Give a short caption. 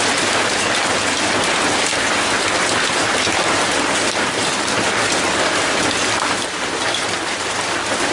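Steady rain falling on concrete and an old rusty metal gate: an even hiss dotted with many sharp ticks of single drops.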